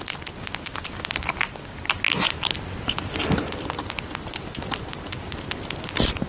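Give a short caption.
Gray squirrel gnawing and chewing a hard treat close up.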